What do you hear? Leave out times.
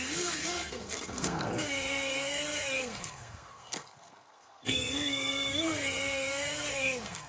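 Electric RC airplane motor and propeller running in two spells, its whine wavering in pitch with the throttle and sliding down as the throttle is cut. A steady high-pitched tone from the speed controller rides over it. Before that come a few knocks and clicks.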